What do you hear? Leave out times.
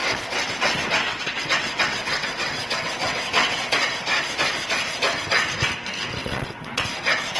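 Stainless steel wire brush scrubbed back and forth over a quarter-inch aluminum plate in quick, repeated strokes, breaking up the surface oxide layer before welding.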